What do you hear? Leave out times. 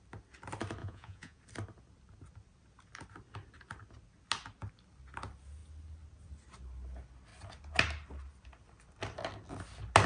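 Fingertips pressing and tapping an LED strip down onto a clear plastic file box, making irregular light taps and clicks on the thin plastic.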